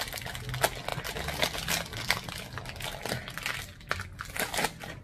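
Chip bag crinkling and crackling in a dense run of sharp crackles as it is tugged at by hand and bitten at with the teeth to force it open.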